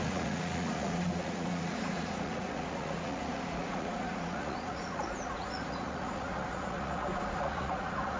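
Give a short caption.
Diesel train at a station.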